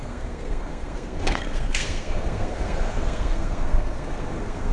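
Steady street noise heard from a bicycle ride through city streets, with a low rumble underneath. Two sharp clicks sound about a second and a half and two seconds in.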